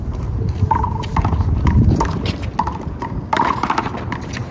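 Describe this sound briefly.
Wall handball rally: an uneven run of sharp smacks as the rubber ball is hit by hand and bounces off the wall and pavement.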